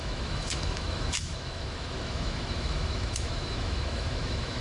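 Steady low rumble of an indoor shooting range's air handling, with three sharp clicks, two about a second in and one near the middle, as a Kel-Tec CP33 pistol is handled before firing.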